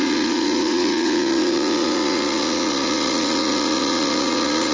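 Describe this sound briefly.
Small electric air compressor running steadily with an even, pitched hum while compressing biogas from an inner tube into a propane tank.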